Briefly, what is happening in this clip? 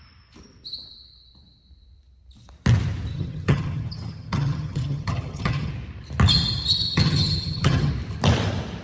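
Basketball bouncing on a hardwood gym floor, echoing in the hall.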